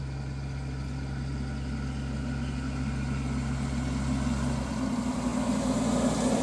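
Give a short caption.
A loaded sugarcane train on a narrow-gauge sugar railway crossing a road.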